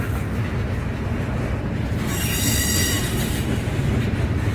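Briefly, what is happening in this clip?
Freight train's tank cars and covered hoppers rolling past slowly, a steady low rumble of steel wheels on rail.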